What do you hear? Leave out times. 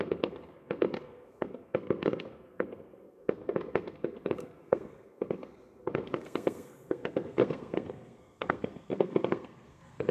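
Fireworks going off.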